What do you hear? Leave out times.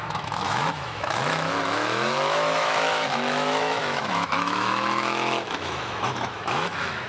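Mega truck's engine idling steadily before its run.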